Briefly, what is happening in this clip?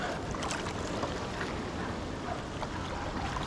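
Wind buffeting the microphone over water splashing and dripping from stand-up paddleboard paddle strokes.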